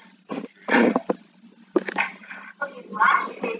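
Brief, indistinct snatches of a voice, not clear words, in short separate bursts about half a second in and again near the end.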